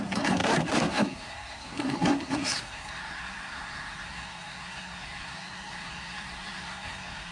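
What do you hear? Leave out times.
Traxxas X-Maxx RC truck being handled.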